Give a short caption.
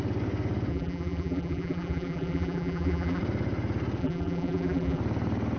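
Small Tecumseh go-kart engine of a 1932 Ford Roadster-style Shriners car, running steadily with an even, rapid putter while the car is driven along at low speed.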